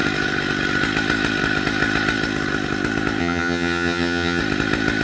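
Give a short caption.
A large two-stroke Stihl MS 880 chainsaw runs steadily in the cut at the base of an oak trunk, with an even, unbroken engine note.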